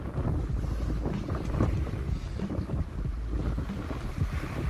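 Wind buffeting the microphone over rough surf breaking and washing against the rocks, with a hiss of foam swelling about halfway through and again near the end.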